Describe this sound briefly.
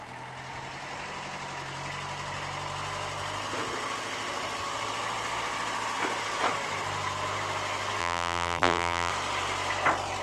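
A VST Shakti MT 270 mini tractor's diesel engine runs steadily as it pulls a loaded brick trailer, growing gradually louder as it approaches. A few sharp clanks sound along the way.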